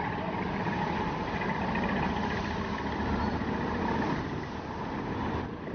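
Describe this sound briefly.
Diesel engines of large passenger river launches running at speed, a steady loud drone with a low hum underneath, mixed with the rush of churning water.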